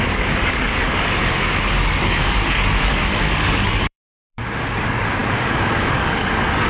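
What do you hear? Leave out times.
Heavy road traffic with container tractor-trailers passing close by: diesel engines and tyre noise, loud and steady.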